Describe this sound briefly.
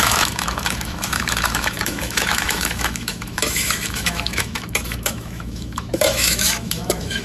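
Metal spoon scraping and clinking against the inside of a metal saucepan as a mixture of melted lard, cracklings and sunflower seeds is scraped out onto paper, in irregular scrapes and knocks.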